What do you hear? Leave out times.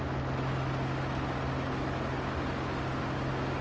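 Electric fan running steadily: a constant motor hum under the rush of its airflow.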